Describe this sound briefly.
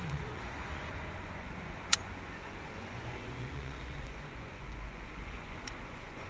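Steady low outdoor background rumble.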